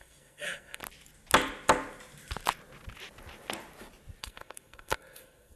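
Phone-handling noise close to the microphone: scattered clicks and rubs of a finger on the phone, with a couple of short louder bursts about one and a half seconds in.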